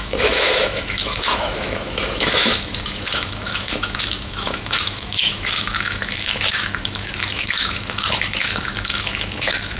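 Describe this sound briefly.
Close-miked chewing of gyoza dumplings: an irregular run of short mouth clicks and smacks as the food is worked in the mouth.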